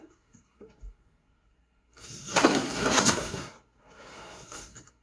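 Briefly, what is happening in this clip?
Rubber-band-powered 3D-printed toy car running across a bathtub.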